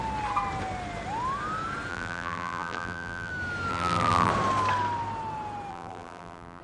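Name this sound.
siren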